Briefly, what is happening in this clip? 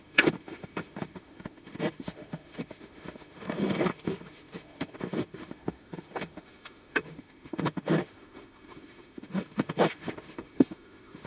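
Handling noise from a Volvo XC60 headlight assembly being worked on with pliers.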